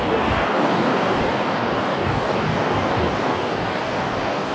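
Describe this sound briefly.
Small waves breaking and washing up a sandy shore.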